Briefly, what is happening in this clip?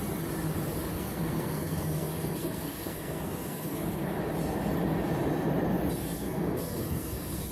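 Cars of a mixed CSX freight train (tank cars, covered hoppers and lumber-loaded flatcars) rolling past close by, a loud, steady noise of steel wheels on rail.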